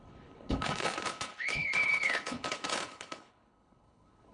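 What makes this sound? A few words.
firework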